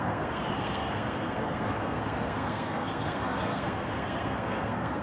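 Steady outdoor background noise, an even rumble with no single clear source, with faint short high sounds now and then.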